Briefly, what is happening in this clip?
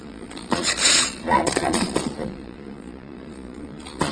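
Tape wrapping machine for wire harnesses running its wrapping cycles.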